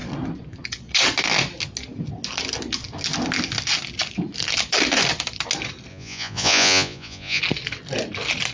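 Clear pressure-sensitive adhesive tape being peeled off its roll in about five short rasping rips with faint crackling between them. These are the first turns of the roll, unwound to be discarded at the start of a dust tape test.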